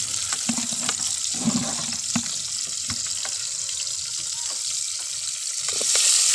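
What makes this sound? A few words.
frying food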